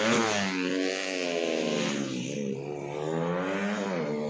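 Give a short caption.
Several small motorcycles are revving up and down as they lap a tight practice course, their engine pitches rising and falling together.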